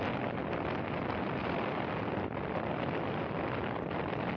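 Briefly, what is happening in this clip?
Steady wind rush on the microphone of a Yamaha R15 V3 motorcycle cruising at about 65 km/h, mixed with the bike's running sound.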